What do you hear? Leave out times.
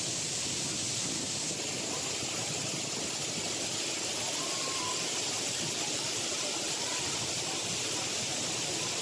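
Waterfall and water pouring through a low weir below it.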